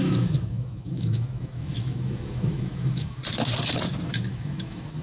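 Diecast toy cars clicking and clattering against each other and a plastic tub as a hand rummages among them, with a short burst of clatter about three and a half seconds in and a few single clicks elsewhere, over a low steady hum.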